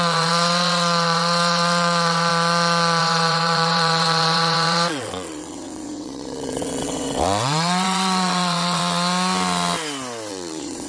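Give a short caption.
Cheap Chinese-made two-stroke chainsaw at full throttle, cutting through a large log with a steady pitch.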